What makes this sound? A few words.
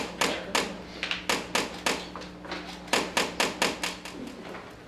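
strobe interference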